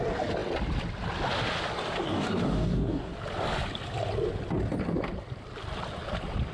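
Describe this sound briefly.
Strong wind buffeting the microphone over the wash of choppy water churning around a small boat's stern.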